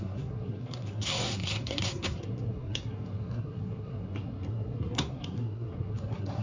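Crinkling and rustling of fast-food packaging being handled, with scattered small clicks. The loudest crinkle comes about one and a half seconds in. Near the end there is a softer paper rustle as fries are taken from their carton.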